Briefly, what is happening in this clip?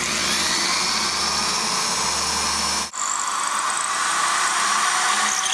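Cordless drill with a twist bit boring a small hole through a piece of wood.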